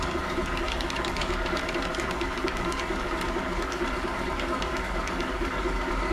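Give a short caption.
WM210V benchtop metal lathe running at a steady speed, its motor and gearing giving a constant whine of several tones, while it turns a Delrin blank; a few faint clicks sound over it.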